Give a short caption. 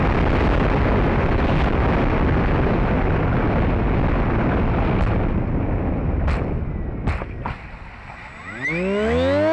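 RC seaplane's electric motor whining steadily.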